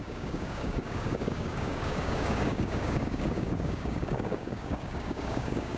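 WWII Jeep on the move: its four-cylinder engine runs steadily under a heavy, continuous rush of wind on the microphone.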